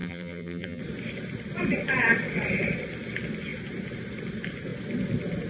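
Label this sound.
voice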